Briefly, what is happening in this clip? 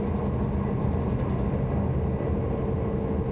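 A train running at speed heard from its front cab.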